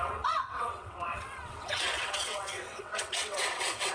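Children's voices from a home-video clip playing back, with a few sharp knocks.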